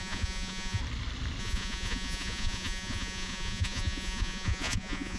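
Steady low outdoor rumble with a faint hum, and one sharp click about four and a half seconds in.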